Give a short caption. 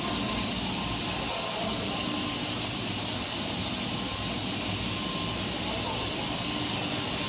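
Polypropylene hollow-sheet extrusion line running: a steady mechanical din of motors and fans with a few constant tones, a low hum and a higher whine, unchanging throughout.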